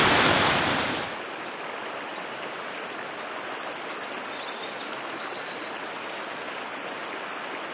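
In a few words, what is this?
waterfall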